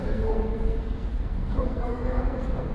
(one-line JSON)
{"title": "Margit híd, Budapest, Hungary - (156 BI) Metro at Margit hid", "date": "2017-06-14 14:56:00", "description": "Binaural recording on a metro platform at Margit hid.\nRecorded with Soundman OKM on Sony PCM D100", "latitude": "47.52", "longitude": "19.04", "altitude": "107", "timezone": "Europe/Budapest"}